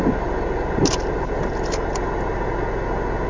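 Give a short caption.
A vehicle on the move.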